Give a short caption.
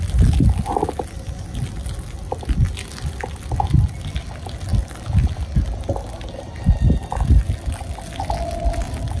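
Footsteps through wet snow and slush on a city sidewalk.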